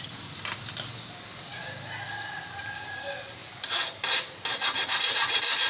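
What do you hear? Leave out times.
Small flat hand file rasping back and forth on a steel fish hook held in pliers, filing down its point and barb. It starts with a few scattered strokes.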